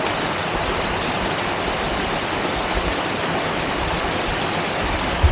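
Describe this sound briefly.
Steady, even rush of a small rocky stream cascading over stones.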